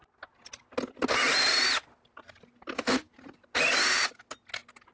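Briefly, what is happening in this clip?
Cordless Makita drill with a hex bit run in three short bursts, its motor whining, backing out the small grub screws and set screw of an electric unicycle's pedal hanger.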